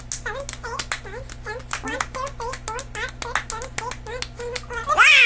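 Two children playing a fast hand-clapping game: rapid sharp palm claps, about six a second, with short rhythmic chanted syllables between them. A little past four and a half seconds in comes a loud high-pitched squeal that slides down in pitch, the loudest sound here.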